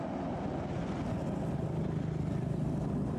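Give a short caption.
Heavy highway traffic: buses and trucks driving past, a steady run of engine and tyre noise.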